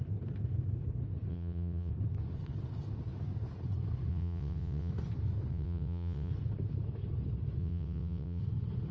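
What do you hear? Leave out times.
Alpine slide sled running down its trough-shaped track: a steady, loud rumble of its wheels rolling on the slide channel.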